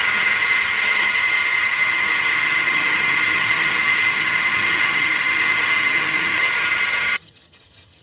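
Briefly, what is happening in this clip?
End mill on a milling machine cutting an insert seat into a cold drawn steel body: a loud, steady high-pitched whine of the cutter in the steel.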